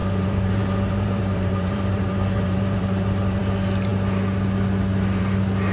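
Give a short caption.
Steady electric hum of pond filtration equipment running, with the homemade Tempest moving-bed filter in operation.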